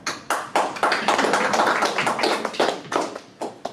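Audience applauding: a few separate claps, then dense clapping that thins out and stops just before the end.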